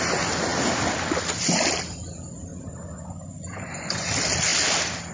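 Small waves lapping on a sandy shore, with wind rushing across the microphone. The rush swells briefly and sharply about a second in, then again more broadly near the end.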